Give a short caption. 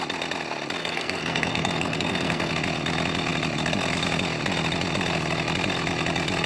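A few short clicks.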